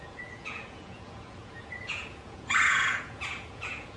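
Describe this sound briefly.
Male red-bellied woodpecker calling.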